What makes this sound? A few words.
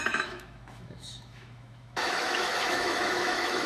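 water tap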